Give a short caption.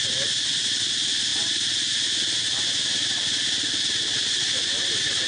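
Insects droning steadily outdoors, a continuous high-pitched buzz that holds even throughout.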